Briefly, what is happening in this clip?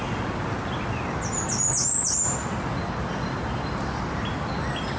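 Outdoor park ambience: small birds chirping and twittering over a steady low background hum.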